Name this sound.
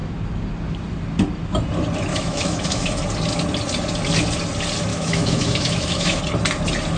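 water tap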